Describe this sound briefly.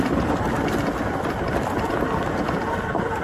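Zero FX electric motorcycle riding a dirt forest trail: the motor's whine slowly rises and falls in pitch with speed over the rumble of tyres on dirt and wind buffeting the microphone.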